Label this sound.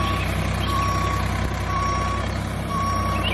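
cow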